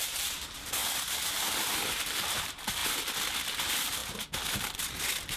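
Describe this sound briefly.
Aluminium foil crinkling and rustling as it is folded over a steel tray.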